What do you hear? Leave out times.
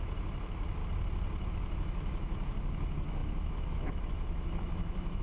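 Car cabin noise picked up by a dashcam's microphone.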